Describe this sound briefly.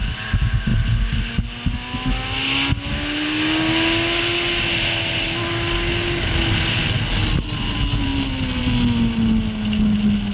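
Racing sidecar outfit's engine heard from on board under way.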